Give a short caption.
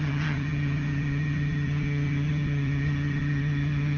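Vacuum pump running with a steady hum, pulling a vacuum on a 100 L vacuum dual planetary mixer's vessel during a vacuum test.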